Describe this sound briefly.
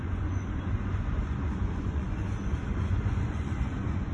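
CSX freight train's intermodal container cars rolling past a grade crossing: a steady low rumble, heard from inside a stopped car.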